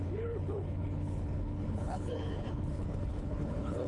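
Steady low drone of a coach bus's engine and road noise, heard from inside the passenger cabin, with a constant hum in it. Short snatches of voices come in about half a second in and again around two seconds in.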